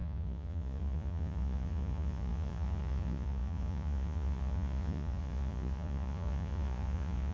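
Steady low drone of idling vehicle engines around a truck stop, with wind noise on the microphone.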